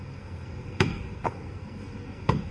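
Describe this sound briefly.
A netball bouncing on an asphalt court.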